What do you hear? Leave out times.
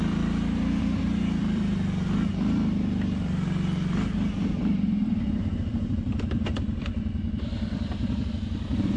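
Kawasaki Brute Force 650i ATV's V-twin engine running steadily at low revs, with a few sharp clicks.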